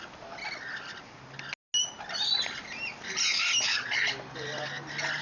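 A flock of rainbow lorikeets chattering and squawking as they feed, a busy jumble of short, shrill calls, thickest about three and a half seconds in. The sound cuts out for a moment about one and a half seconds in.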